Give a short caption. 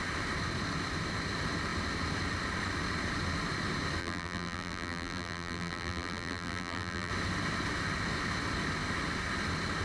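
Lifan KPR150 motorcycle engine running steadily at high revs at high road speed, mixed with heavy wind rush on the microphone. The sound holds even throughout with no change of gear or throttle.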